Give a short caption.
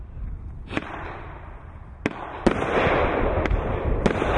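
Tango automatic firework cake firing its shots in sequence.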